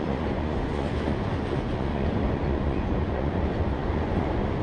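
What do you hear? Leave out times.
Freight train of tank cars rolling past just below, a steady loud rumble of steel wheels on rail.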